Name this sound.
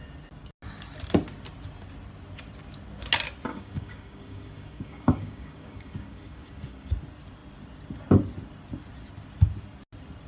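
rolling pin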